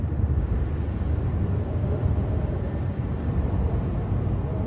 Tienen, Belgique - The wind in a nearly abandoned aircraft base
Recording of the wind in a nearly abandoned aircraft base. There's only a few landings during the Sunday. The other days everything is empty. In fact almost all the buildings are completely trashed. On the plains, there's a lot of wind today. The wind makes its way through a broken door. It's a cold sound, punctuated by slamming door and even a glass pane that breaks on the ground. Ouh ! Dangerous ! One hour recording is available on demand.